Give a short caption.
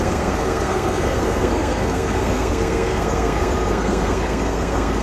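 Steady mechanical rumble with a faint hum running through it, even and unbroken.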